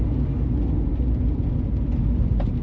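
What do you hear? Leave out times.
Car engine and road noise heard from inside the cabin while driving: a steady low rumble.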